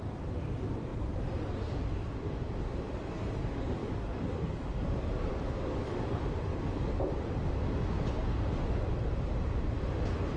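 Steady rumble of a moving passenger train heard from inside an ICF coach, with a few faint clicks along the way.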